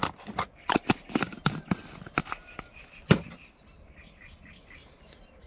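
A quick, irregular run of sharp clicks and knocks from hands handling a plastic bait jar and small plastic rig parts on a table, the loudest knock nearly three and a half seconds in; faint bird chirps follow.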